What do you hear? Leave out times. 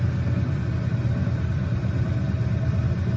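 BLACK+DECKER portable washing machine running, a steady low motor hum that slowly grows louder.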